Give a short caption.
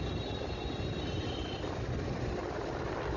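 Steady low rumble of road traffic and lorry engines at a highway roadside.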